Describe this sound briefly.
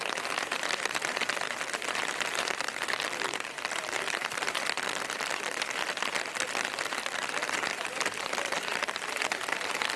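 Open-air ambience at a football pitch: a steady, dense crackling hiss, with players' voices on the field.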